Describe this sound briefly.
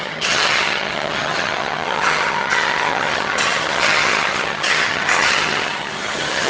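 Ice hockey play on a rink: repeated scraping strokes of skate blades on the ice.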